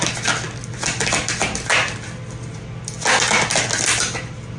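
Tarot cards being shuffled and handled: irregular runs of quick papery clicks and flicks in bursts, the loudest a little past the middle.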